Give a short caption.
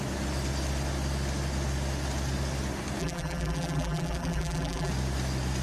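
Steady low hum of a running motor-vehicle engine.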